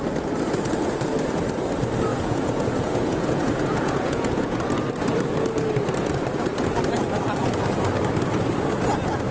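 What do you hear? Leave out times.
Small open mini-train car running along narrow rails: a steady, loud rolling rumble and clatter of its wheels on the track.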